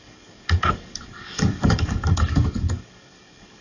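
Typing on a computer keyboard: a couple of clicks about a second in, then a quick run of keystrokes lasting over a second that stops about three seconds in.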